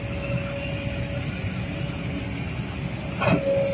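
Kobelco crawler excavator's diesel engine running under load, with a steady hydraulic whine over the rumble, and a short harsh burst about three and a half seconds in as the machine heaves against its tilted track.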